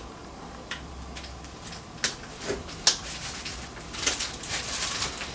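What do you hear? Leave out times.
Plastic window-shade parts clicking and scraping as a piece is pressed and snapped onto the shade's rail by hand: a few sharp separate clicks.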